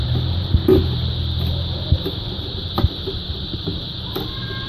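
A few faint, scattered clicks and taps of fingers working the flat ribbon cables loose from an LCD TV's T-Con board connectors, over a steady low hum and hiss.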